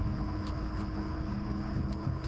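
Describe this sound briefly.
Jet airliner engines heard from inside the cabin while taxiing: a steady rumble and whine, with a couple of engine tones rising slowly as power changes.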